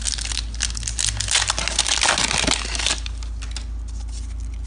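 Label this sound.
card pack wrapper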